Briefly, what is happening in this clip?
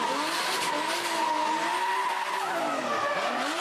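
Nissan 370Z drift car, a 600 HP build, revving hard up and down over and over while its rear tyres squeal as it drifts in tight circles.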